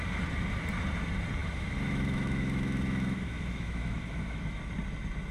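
Yamaha XS850 three-cylinder motorcycle engine running under way, with road and wind noise. A steadier pitched engine hum stands out for about a second and a half from roughly one and a half seconds in.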